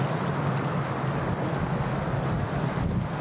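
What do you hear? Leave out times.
Shallow floodwater rushing steadily over a flooded field around a man's boots and a bamboo fish trap, a continuous even rush of water.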